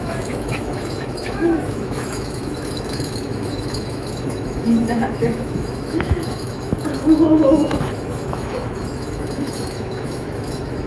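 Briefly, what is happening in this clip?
Soft coated wheaten terrier puppies playing with a small cat-toy ball that rattles and jingles as they carry and nose it across the floor.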